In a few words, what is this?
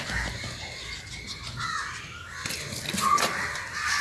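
bird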